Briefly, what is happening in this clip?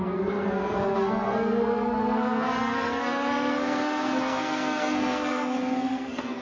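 Two Legend race cars' Yamaha four-cylinder motorcycle engines running at high revs on a practice lap.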